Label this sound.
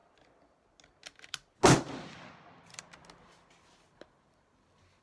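gunshot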